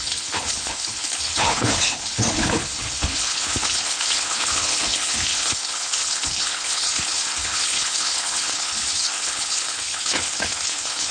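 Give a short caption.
Chopped onion going into hot oil in a wok and sizzling.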